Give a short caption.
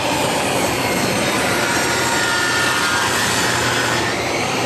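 Portable jobsite table saw ripping a long board lengthwise along the fence, the blade cutting steadily through the wood with small rises and dips in loudness as the board is pushed through.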